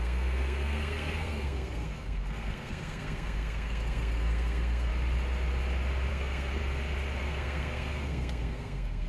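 Mazda T3500 Coaster's diesel engine running as the vehicle drives along, heard from inside the cab as a steady low rumble. The engine sound dips briefly between one and a half and two and a half seconds in.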